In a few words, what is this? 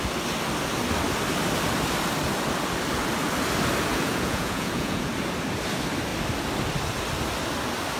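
ocean surf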